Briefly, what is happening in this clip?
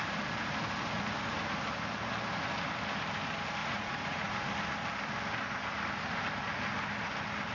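Fendt IDEAL 9T combine's 564-hp engine and threshing machinery running steadily under load while harvesting corn, with the unloading auger running, a loud even din with a few faint steady whines.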